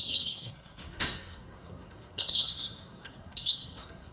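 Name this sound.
finch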